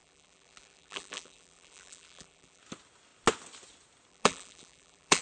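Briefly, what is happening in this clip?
Machete chopping a green stick.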